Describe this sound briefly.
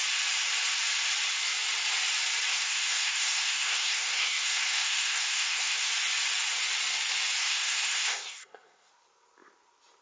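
Benchtop table saw running with boards being pushed through the blade, a loud steady rasping whine.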